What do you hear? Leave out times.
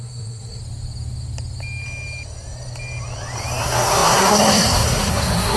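Holy Stone HS700D quadcopter's motors and propellers spinning up.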